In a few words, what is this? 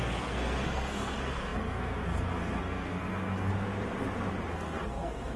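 traffic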